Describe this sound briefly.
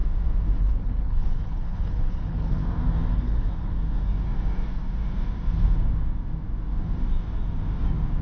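Inside the cabin of a 2004 BMW E46 320d on the move: the 2.0-litre four-cylinder turbodiesel runs at a steady pace under a constant low rumble of road and tyre noise.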